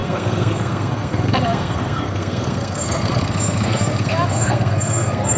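Busy market-street ambience: overlapping voices of passers-by over the steady running of motor scooters and motorcycles moving through the street, with a brief louder sound near the end.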